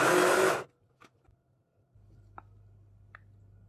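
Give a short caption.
Small electric chopper grinding Oreo cookies and melted butter into crumbs.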